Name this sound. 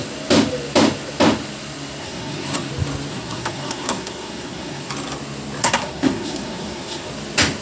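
knocking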